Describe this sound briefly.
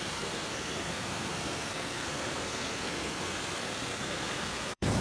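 Steady rushing noise of a street-wide torrent of floodwater under heavy rain.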